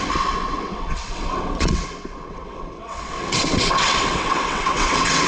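Breathing through a gas mask, long hissing breaths drawn through the filter, with a single sharp crack about one and a half seconds in.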